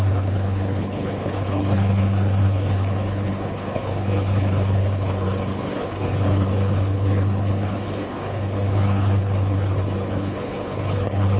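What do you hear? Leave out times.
Husqvarna riding lawn mower running at a steady speed while cutting grass.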